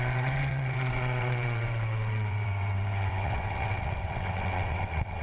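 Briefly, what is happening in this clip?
Go-kart engine heard from a camera mounted on the kart.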